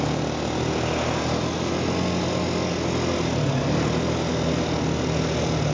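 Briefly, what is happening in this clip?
Quad bike (ATV) engine running steadily on the move, its pitch drifting slightly up and down, over a constant rush of wind and road noise.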